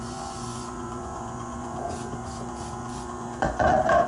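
A few short hisses of cooking spray into a bundt cake pan about one and a half to two and a half seconds in, over a steady electric motor hum. Near the end comes a louder knock and a short vocal sound.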